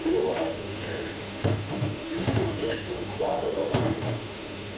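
A metal moka pot being handled and taken apart over a stainless steel sink, with two sharp metallic knocks about one and a half seconds in and again near four seconds, over a steady hum and hiss.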